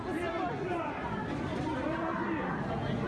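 Several people talking at once on a metro platform: overlapping, indistinct voices echoing in the hall.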